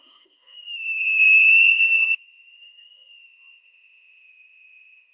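Electric hand mixer running as it beats flour into a thick batter, heard as a thin, high whine that wavers slightly in pitch. The whine is louder for about a second and a half near the middle, then drops back to faint.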